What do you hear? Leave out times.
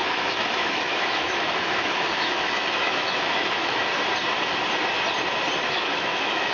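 Freight train of covered goods wagons rolling past, a steady loud noise of steel wheels on rail with a ringing undertone.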